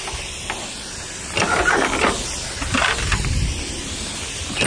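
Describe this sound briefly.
Herbicide sprayer wand hissing as it sprays a fine mist of weedkiller over weeds.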